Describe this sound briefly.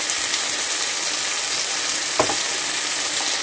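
Chopped onion, tomato and green onion sizzling in oil in a frying pan, a steady hiss, while a wooden spatula stirs them, giving scattered, irregular taps and scrapes against the pan.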